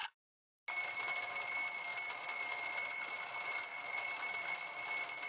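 A mechanical twin-bell alarm clock: one tick, then a second later a loud steady ringing as its hammer rattles fast against the bells, cutting off abruptly at the end.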